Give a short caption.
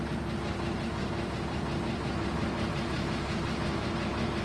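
Heavy diesel engine of the piling crane running steadily at constant speed, heard from inside the operator's cab, with a steady drone and no hammer blows.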